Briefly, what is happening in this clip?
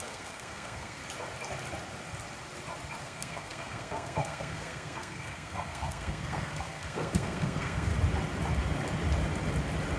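Steady rain falling, pattering on the platform and its roof.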